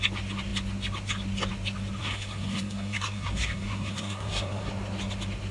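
Close-up chewing of raw salad vegetables, a string of short, crisp crunches and mouth clicks, over a steady low hum.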